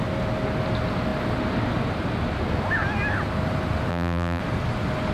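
Steady rushing noise of riding along a beachfront path: wind on the microphone and surf breaking, with a faint hum that comes and goes and a brief high chirp about two and a half seconds in.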